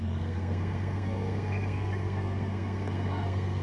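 Loaded dump truck's diesel engine running with a steady low drone as it drives slowly across a dirt site.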